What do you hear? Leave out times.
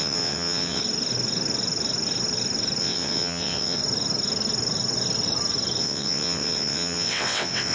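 Steady high-pitched insect chorus of crickets or similar insects.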